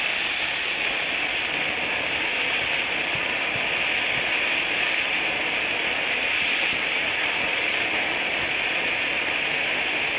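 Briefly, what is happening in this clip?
Pyrotechnic ground fountain (Russian Fireworks 'Tamada' P4216) burning, its jet of gold sparks giving a steady hiss.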